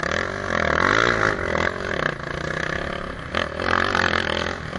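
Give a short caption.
Racing motorcycle engine revving hard and backing off again and again, heard from a camera mounted on the bike, with clicks and clatter of snow and dirt spray hitting the camera.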